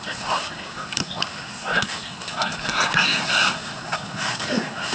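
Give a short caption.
Outdoor soccer match sound.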